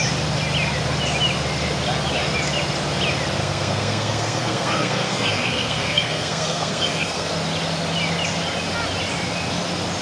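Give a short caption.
Scattered short bird chirps and calls, many overlapping, over a steady low hum.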